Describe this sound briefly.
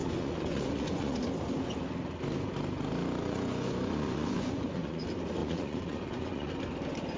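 Go-kart's 212cc single-cylinder engine running under way.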